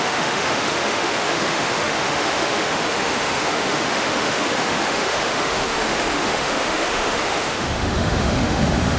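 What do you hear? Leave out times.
Rocky mountain river rushing over stones and small falls, a steady hiss.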